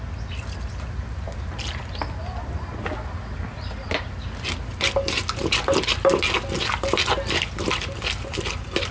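Plastic spoon stirring and scraping wet chopped chillies, tomatoes and sauce around a clay mortar, with wet clicks and scrapes. Sparse at first, then quick and busy from about halfway.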